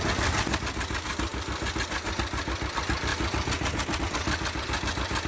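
John Deere two-cylinder tractor engine running steadily, each firing heard as an even, rapid pop.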